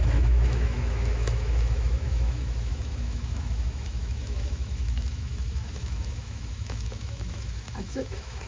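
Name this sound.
grilling meat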